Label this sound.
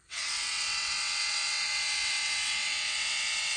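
electric toothbrush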